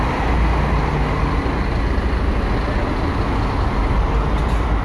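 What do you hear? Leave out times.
Diesel bus engines running with a heavy low rumble as buses move through a bus terminal.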